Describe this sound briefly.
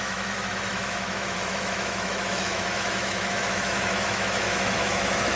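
Tractor engine running steadily, driving a PTO-powered EFGC flail mower that cuts grass. The sound grows gradually louder.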